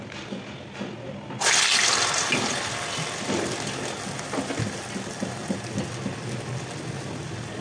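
Urad dal vada batter hits hot oil about one and a half seconds in. The oil bursts into a loud sizzle, then settles to a steady deep-frying sizzle.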